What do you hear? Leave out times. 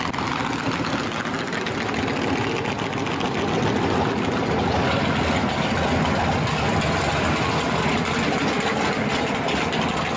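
Engines of hot rods and drag cars running as the cars roll slowly past one after another. The engine sound changes abruptly a couple of times early on as one car gives way to the next.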